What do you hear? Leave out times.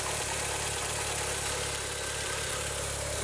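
2g Mitsubishi Eclipse engine idling steadily.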